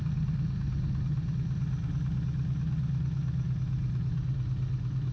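Jet boat's supercharged LS V8 running steadily while under way, a constant low drone with no change in pitch.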